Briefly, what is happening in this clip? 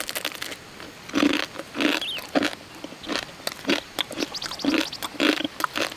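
Someone eating.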